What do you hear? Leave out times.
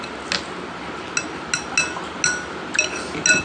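Metal spoon clinking against a bowl while food is scooped out.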